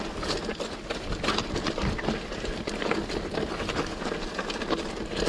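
Mountain bike rolling down a rocky singletrack: tyres crunching over loose stones and the bike rattling with frequent short knocks, over wind rushing on the microphone.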